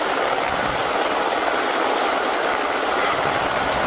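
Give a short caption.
Turbine helicopters (Aérospatiale AS350 and Bell 206B JetRanger) running close by at hover and low flight: a steady rush of rotor and turbine noise.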